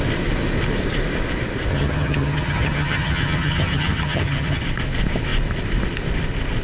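Wind buffeting the microphone in a heavy, uneven rumble over the steady wash of breaking surf, with scattered light clicks and taps.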